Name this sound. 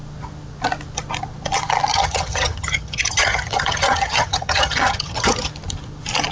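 card packet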